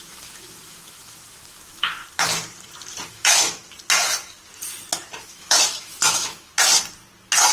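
A metal spoon stirring a watery green chicken curry in a nonstick pan, scraping against the pan in short, quick strokes about two a second. The strokes begin about two seconds in, as freshly added water is mixed into the masala.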